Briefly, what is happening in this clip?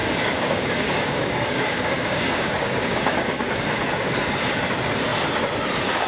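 Class 66 diesel locomotive with its EMD two-stroke V12 growing louder as it approaches at speed.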